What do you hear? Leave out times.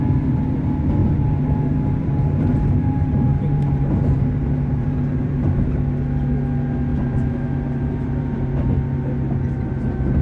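Running sound heard from inside a JR Kyushu 103 series 1500-subseries electric motor car at steady speed: a constant motor and gear hum over rolling wheel noise.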